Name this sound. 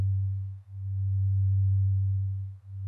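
sine tone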